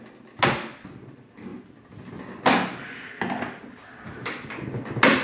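Large flat-blade screwdriver prying apart the crimped sheet-metal seam of a steel partition panel: three sharp metallic snaps, roughly two seconds apart, with a few fainter knocks and scrapes between them.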